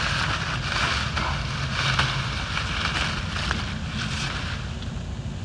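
Blackberry leaves and canes rustling as a hand pushes in among them, a steady noisy hiss with a few faint ticks.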